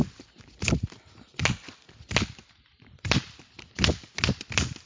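Homemade toy magazine rifle firing: a string of about ten sharp cracks, unevenly spaced and coming faster in the second half.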